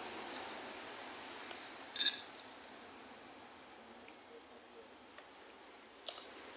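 Crickets chirping in one steady, high, continuous trill, with a short click about two seconds in.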